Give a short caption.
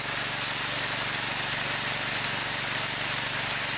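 A small engine running steadily, with a hiss over its hum.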